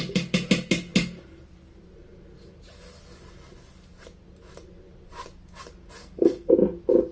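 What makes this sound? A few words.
razor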